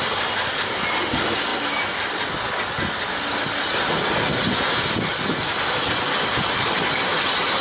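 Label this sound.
steam locomotive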